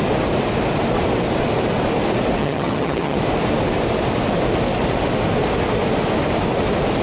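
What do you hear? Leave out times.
Mountain headwater stream rushing steadily over rocks, running high after heavy rain.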